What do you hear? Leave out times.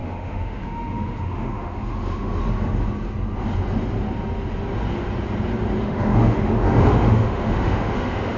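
Toei 5500 series train heard from inside the car as it pulls away.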